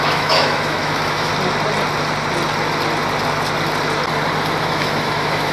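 Engine of heavy lifting machinery running steadily with a constant low hum, with a couple of short sharper knocks about half a second and half a second in.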